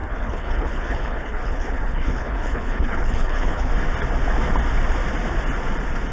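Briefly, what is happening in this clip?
Steady rumble of a 2015 Jeep Wrangler Unlimited Rubicon crawling at walking pace through a shallow rocky creek, heard from inside the cab: engine and drivetrain drone with the tyres working over stream-bed stones, with small irregular knocks.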